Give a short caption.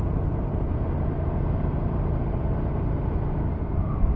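Aprilia RS 457 parallel-twin motorcycle engine running steadily on the move.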